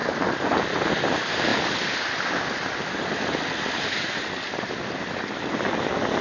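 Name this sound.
waves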